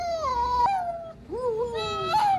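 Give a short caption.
Dog whimpering and yelping.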